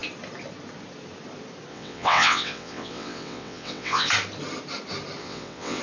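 Two cats' paws scrabbling and skidding on the slick surface of an empty bathtub as they chase each other: two short, sudden scrapes about two seconds apart, with lighter taps around them and a softer rustle near the end.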